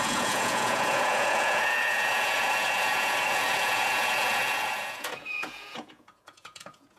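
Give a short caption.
Thermomix kitchen machine blending chunks of yellow zucchini into a purée.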